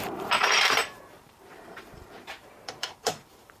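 Light handling noise of metal workshop parts: a brief rustle in the first second, then a few faint metallic clicks near the end as the coupling and its bolts are handled.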